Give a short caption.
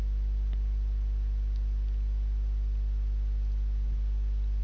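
Steady low electrical mains hum on the voice-over recording, unchanging throughout.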